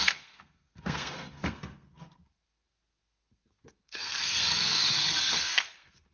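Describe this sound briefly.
Power drill running in four short bursts, its pitch rising as it spins up, boring holes through the rim of a plastic five-gallon bucket.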